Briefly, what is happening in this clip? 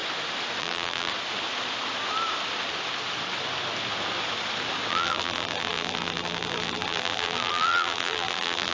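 Steady rush of water falling from a pool's rock waterfall.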